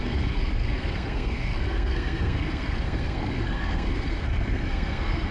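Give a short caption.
Steady low rumble with a hiss, like engine noise, with no clear rhythm or distinct events.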